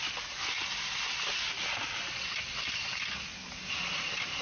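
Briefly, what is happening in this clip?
Near-quiet car interior with faint scattered clicks and brief rustles of paper napkins while two people eat.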